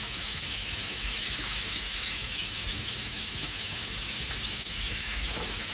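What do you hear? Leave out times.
Coconut-flour-crusted crayfish frying in hot oil: a steady, even sizzle.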